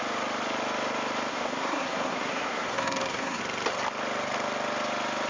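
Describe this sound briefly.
Small 5 hp gasoline engine on a Duerr 35-ton log splitter running steadily and driving its two-stage hydraulic pump.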